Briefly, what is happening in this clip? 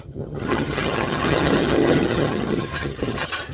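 Maize kernels being stirred and scraped in a pan over a wood fire: a continuous, dense rattling and scraping.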